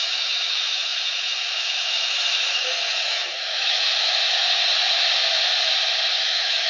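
Train-brake sound from the sound decoder in a Bachmann HO-scale ALC-42 Charger model, played through its onboard speaker: a steady hiss of air brakes releasing. It eases off a little at the start, dips briefly about three and a half seconds in, then carries on.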